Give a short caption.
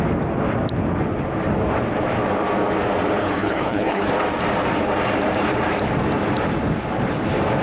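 Twin-engine widebody jetliner flying low overhead: steady, loud jet engine noise with a faint held hum running through it.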